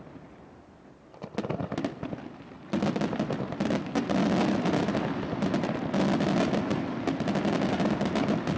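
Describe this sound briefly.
Fireworks display: aerial shells bursting in rapid volleys of bangs and crackle.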